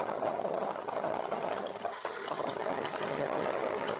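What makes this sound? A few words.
marble sorter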